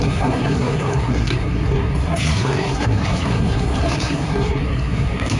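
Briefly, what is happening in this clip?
Liquid coolant trickling and dripping through a funnel into a laser water chiller's reservoir as it is filled.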